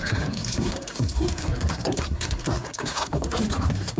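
A freshly landed fish thrashing on a boat deck: irregular thumps and slaps, several a second.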